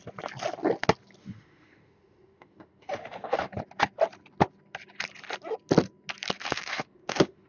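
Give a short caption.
Foil trading-card packs and plastic wrapping crinkling and being torn open by hand: bursts of sharp crackles with short pauses between them.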